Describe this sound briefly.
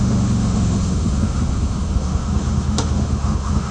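Harley-Davidson FLHT Twin Cam V-twin with a Vance & Hines Pro Pipe exhaust, heard from the rider's seat at highway speed.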